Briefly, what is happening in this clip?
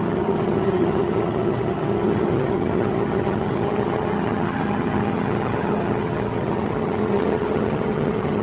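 Truck's diesel engine running steadily under way, heard inside the cab, with a thin whine above the low engine hum.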